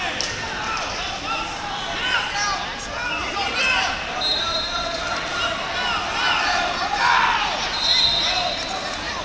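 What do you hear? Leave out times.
Referees' whistles blowing in short, shrill blasts several times.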